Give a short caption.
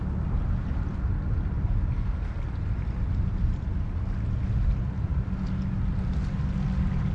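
Wind buffeting the microphone as a steady low rumble, with a constant low hum underneath.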